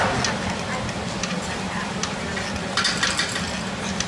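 Scattered short ticks and creaks from the still rings' straps and cables under a gymnast's weight as he lowers into a held cross, with a small cluster of them about three seconds in, over a steady low hum.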